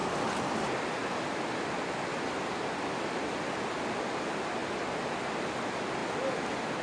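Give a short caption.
Whitewater rapid rushing over and around granite ledges: a steady, unbroken rush of churning river water.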